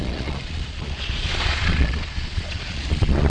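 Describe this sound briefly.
Wind rushing over the microphone of a camera carried by a skier on a descent, a low buffeting rumble.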